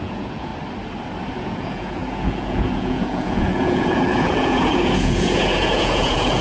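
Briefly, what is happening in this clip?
Class 185 diesel multiple unit arriving at the platform.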